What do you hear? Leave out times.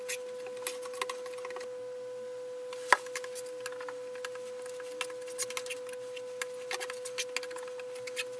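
Fingers spreading wood glue over a wooden board.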